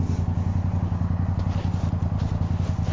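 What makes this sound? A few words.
motorcycle engine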